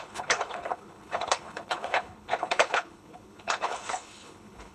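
Clusters of sharp plastic clicks and clacks from an HP laptop docking station's buttons and levers being worked by hand, stopping about a second before the end.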